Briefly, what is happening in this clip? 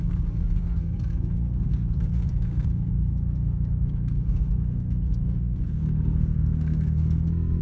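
Vehicle driving.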